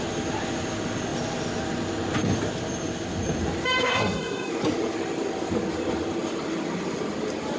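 Streetcar interior rumble running steadily under way, with a sharp knock about two seconds in and a short vehicle horn toot about three and a half seconds in.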